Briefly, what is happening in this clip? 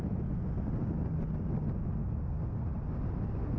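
Ford Bronco Sport being driven: a steady low engine and road rumble.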